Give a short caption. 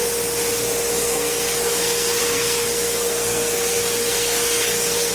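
Soda blast cabinet running: dry baking soda blasted by compressed air from the nozzle in a steady hiss, deburring a cast aluminum transmission valve body, over the steady hum of the cabinet's 2 hp motor.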